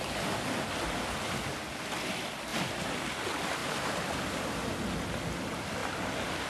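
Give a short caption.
Gentle surf breaking and washing in over black volcanic rocks and sand at the shoreline, a steady wash of water that swells and eases as each wave comes in and drains back.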